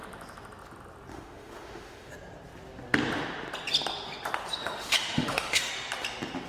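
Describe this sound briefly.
Table tennis ball clicking off the bats and the table. A few scattered ticks early on.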